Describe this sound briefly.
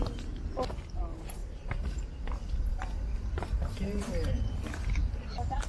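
Footsteps of several hikers on a rocky dirt trail: irregular scuffs and clicks of shoes on stones and grit, over a steady low rumble.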